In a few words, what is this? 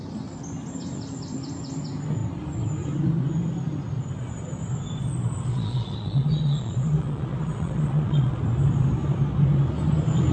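bird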